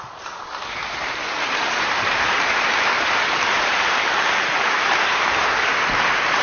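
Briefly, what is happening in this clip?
The ensemble's last held note dies away.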